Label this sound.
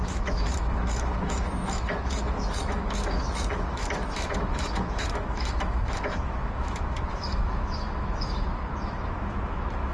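ratchet wrench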